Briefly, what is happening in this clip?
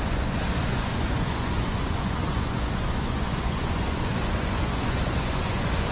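Ohiopyle's Main Falls on the Youghiogheny River in heavy flow, whitewater pouring over a rock ledge: a loud, steady rush of falling water.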